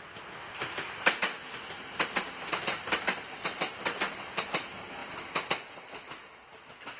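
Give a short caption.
Passing train's wheels clacking over rail joints.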